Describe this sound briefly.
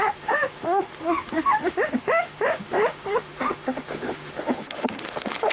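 A litter of about three-week-old American Staffordshire Terrier puppies whimpering and squeaking.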